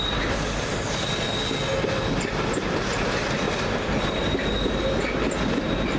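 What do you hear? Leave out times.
A British Rail Class 66 diesel-electric locomotive passes close by.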